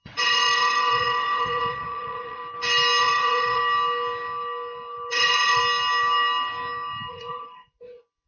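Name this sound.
bell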